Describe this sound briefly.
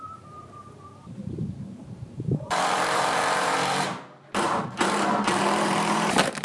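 A power tool runs loudly in two bursts after a quiet start.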